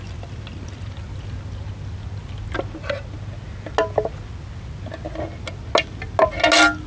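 A few light knocks and clinks of small hard objects being handled, starting about two and a half seconds in, the loudest a brief ringing clink near the end.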